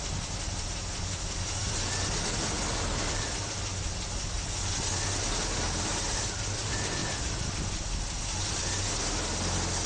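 Motor vehicle engine noise: a steady low hum with several faint swells that rise and fall in pitch.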